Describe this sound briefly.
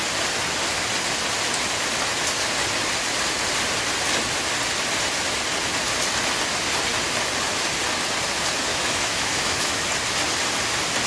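Steady rain falling, an even wash of noise without change.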